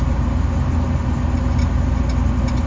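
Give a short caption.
A steady low mechanical hum, unchanging throughout, with a few faint scattered clicks.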